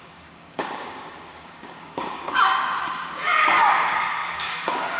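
Tennis ball struck by rackets and bouncing on an indoor hard court: sharp, echoing pops about a second in, just past two seconds and near the end. In the middle come two short high-pitched squeals that are louder than the hits.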